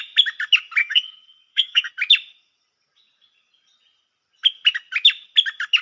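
Stripe-throated bulbul singing: three bursts of quick, clear notes. The first and last run about two seconds each, with a short burst of three notes between them.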